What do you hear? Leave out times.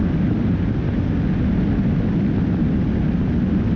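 Motorcycle riding at highway speed, heard as a steady rush of wind and road noise on a GoPro mounted low beside the front wheel, with the engine's running buried in the low rumble.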